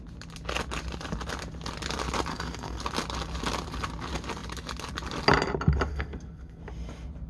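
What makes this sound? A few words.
plastic bag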